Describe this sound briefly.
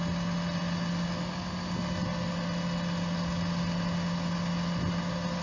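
Volvo VE7 6.7-litre inline-six turbo diesel idling steadily with an even hum.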